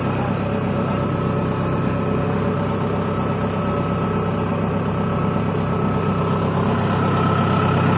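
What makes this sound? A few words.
combine harvester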